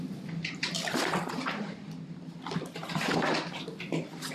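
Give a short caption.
Sheets of paper rustling, shuffling and being handled on a meeting table, in uneven bursts with small knocks and bumps.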